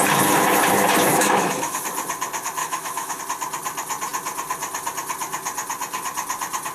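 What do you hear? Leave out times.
Candy C1040 washing machine in the fill stage of its cotton pre-wash, the drum motor turning the load steadily.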